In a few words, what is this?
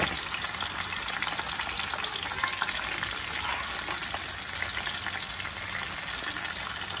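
deep frying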